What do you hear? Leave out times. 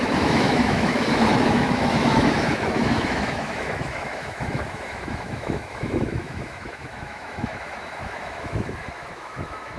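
Southern electric multiple-unit train running through the station.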